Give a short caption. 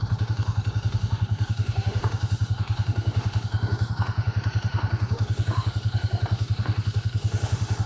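Small Honda motorcycle's engine idling with a steady, even putter.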